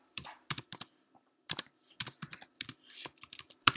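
Typing on a computer keyboard: irregular runs of keystrokes, with a short break just over a second in.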